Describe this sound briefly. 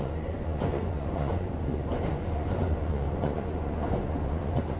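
Diesel local train running at speed, heard from inside the passenger cabin: a steady low engine drone under the rumble and irregular clatter of the wheels on the rails.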